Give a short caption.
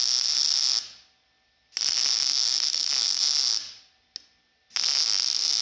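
MIG welder arc crackling as a seam in a steel truck frame is welded, the gun weaving to keep the puddle flowing in the joint.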